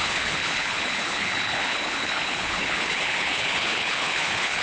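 Steady rush of sea waves washing in, an even wash of noise with no distinct breaks.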